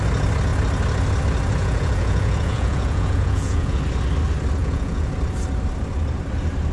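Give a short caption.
Scania S650's 16-litre V8 diesel idling steadily, heard in the cab, with a few faint clicks.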